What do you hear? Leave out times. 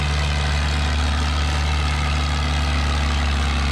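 An antique tractor's engine running steadily and loudly, its pitch shifting slightly a couple of times.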